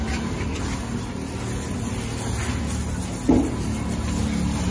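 A steady low motor hum, with one sharp knock about three and a half seconds in.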